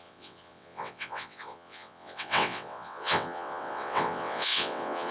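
Plastic Mechatronic plate of a ZF6HP28 automatic transmission being handled and lifted off its aluminium valve body: scattered light plastic clicks and ticks, then a few sharper knocks from about two and a half seconds in.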